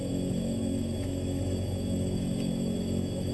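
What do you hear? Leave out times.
Transall C-160's two Rolls-Royce Tyne turboprops running steadily on the ground, heard from inside the cockpit: a deep, even propeller drone with thin high steady whines above it.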